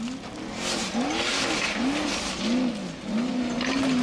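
Formula offroad buggy's engine revving up and down again and again, about twice a second, as it claws over loose gravel. Two bursts of rushing hiss from the spinning tyres and thrown gravel come about one and a half seconds in and near the end.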